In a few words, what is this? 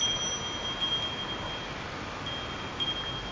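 chime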